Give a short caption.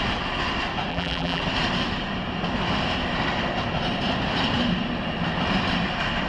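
Train running past close by, its wheels clattering over the rail joints.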